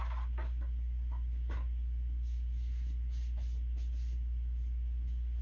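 Steady low hum with faint, scattered rustles and light clicks of plastic paint cups and plastic sheeting being handled.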